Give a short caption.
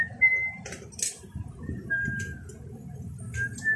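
A run of about ten short whistled notes, each held briefly near one fairly high pitch with small rises and dips, over a low background rumble. A few sharp clicks come as tools are handled on the opened DVD player's circuit board.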